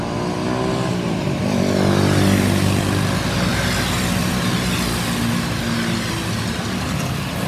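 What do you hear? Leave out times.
Airbus A320-216's CFM56 turbofan engines running as the jet flies over in its climb after takeoff.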